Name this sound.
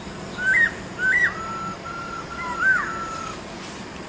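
laughingthrush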